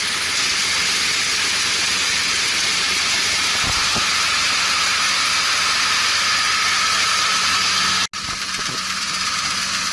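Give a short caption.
Kubota ANR460 combine harvester running steadily under load as it cuts lodged rice: a dense engine and machinery din with a steady high whine.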